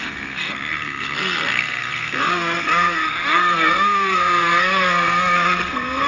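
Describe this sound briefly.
125 cc two-stroke motocross bike's engine under hard riding, its revs rising and falling with the throttle and gear changes.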